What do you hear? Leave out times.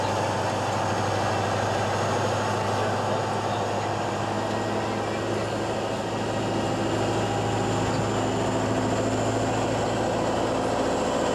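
Tatra 813 8x8 truck's diesel engine running steadily as the truck crawls over rough, steep ground.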